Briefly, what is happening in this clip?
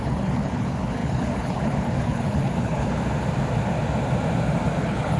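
Aircraft engine noise: a steady rushing drone that grows gradually louder and brighter.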